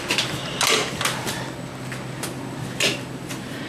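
A few scattered light clicks and knocks in a small room, the loudest about a second in and another near three seconds.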